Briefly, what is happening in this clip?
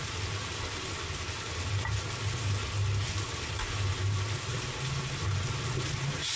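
Monkfish pieces being set with metal tongs into a pan of simmering cherry-tomato and fish-stock sauce: a steady sizzle over a low hum, with the tongs clicking against the pan a few times.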